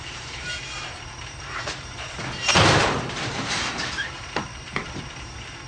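Scraping and rattling of a fallen sheet-metal air vent and broken ceiling debris being shoved aside, with one loud clatter about three seconds in and a few smaller knocks, over a steady low hum.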